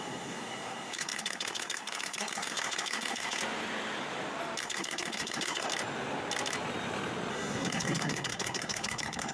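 Camera shutters firing in rapid bursts of continuous shooting, about ten clicks a second, in several runs with short pauses between them, the longest lasting about two and a half seconds.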